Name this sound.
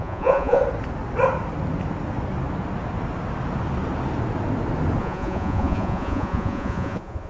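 dog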